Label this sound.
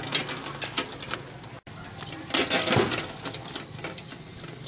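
eggs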